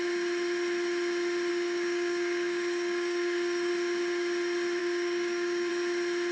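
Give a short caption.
Blendtec Designer 625 blender's motor base running with no jar fitted, a loud, steady whine with one strong pitch that does not change.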